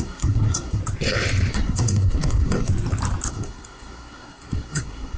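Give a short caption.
Fast typing on a computer keyboard.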